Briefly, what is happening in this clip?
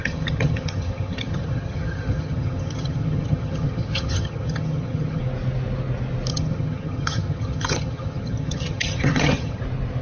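Clicks and taps of a Hasselblad XPAN II film camera being handled: its back door is opened and snapped shut while film is worked in the chamber. There are several sharp clicks.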